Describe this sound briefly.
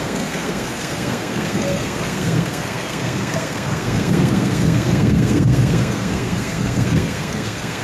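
Steady rain falling on terracotta clay pots and a wet stone floor, splashing into the water pooled in the pots, while thunder rumbles.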